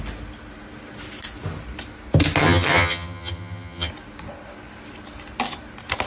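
Crafting materials being handled by hand: a thin plastic cup, paper and double-sided tape rustling and lightly knocking, with a louder, crackly rustle about two and a half seconds in.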